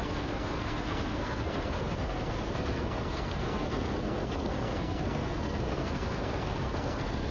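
Heavy wind rush buffeting the microphone of a Yamaha R15 V2 motorcycle at highway speed, with the bike's single-cylinder engine running under it, steady throughout.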